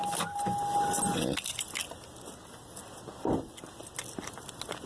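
A steady tone stops about a second in, then a single loud thud about three and a half seconds in as the pickup truck's door is shut, with light clicks and rattles of keys and footsteps around it.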